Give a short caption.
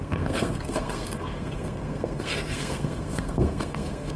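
Kitchen handling sounds from dough prep.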